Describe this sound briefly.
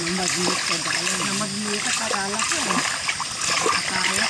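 Muddy paddy water splashing and sloshing as rice seedlings are pulled up by hand from the flooded seedbed, with short sharp splashes throughout. Indistinct voices talk underneath.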